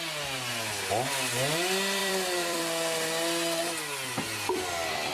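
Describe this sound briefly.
Two-stroke chainsaw revving up and down in repeated long pulls.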